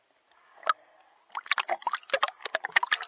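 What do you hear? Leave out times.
Water splashing and sloshing close to the microphone in irregular bursts with short quieter gaps, as from a person swimming.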